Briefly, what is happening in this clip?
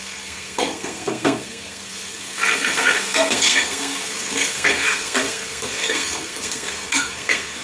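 Steel spoon stirring and scraping masala in an aluminium pressure cooker, with irregular clinks against the pot, over a steady sizzle of frying.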